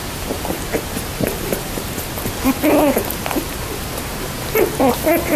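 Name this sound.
puppy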